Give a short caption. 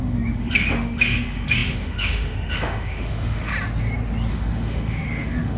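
Birds calling with many short, sharp chirps, some in quick runs and some single, over a low steady background hum.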